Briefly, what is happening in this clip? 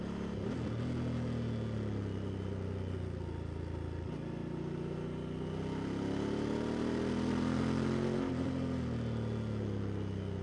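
Honda Africa Twin's parallel-twin engine running under way, recorded close to the engine.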